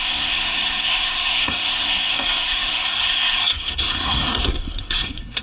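Claw crane machine whining steadily as the claw lowers. The whine stops after almost four seconds, followed by a few clicks and low knocks as the claw settles into the plush toys.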